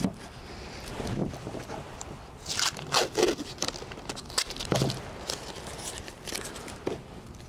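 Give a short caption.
Blue painter's tape being handled and pressed onto a rifle scope.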